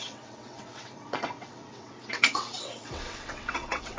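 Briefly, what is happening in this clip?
A non-stick appam pan knocking and clanking as it is set back down on a gas stove's burner grate.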